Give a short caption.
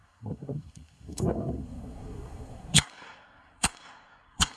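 Colt Model 1908 Vest Pocket pistol firing .25 ACP rounds.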